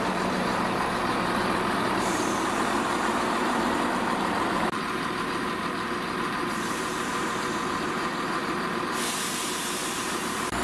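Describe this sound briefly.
Class 170 Turbostar diesel multiple unit moving slowly past, its underfloor diesel engines running steadily.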